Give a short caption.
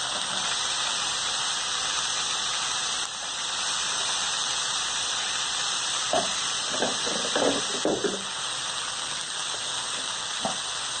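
Broccoli and onions sizzling in a frying pan, a steady hiss.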